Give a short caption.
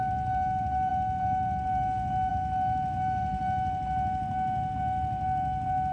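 Railway level-crossing warning alarm sounding one steady high tone without a break, over a low rumble.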